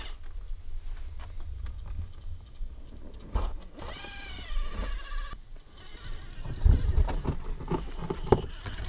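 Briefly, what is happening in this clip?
Traxxas TRX-4M micro RC crawler working over rock: its small electric motor and drivetrain whine, wavering up and down in pitch with throttle and load. Tyres and chassis knock against the rock now and then.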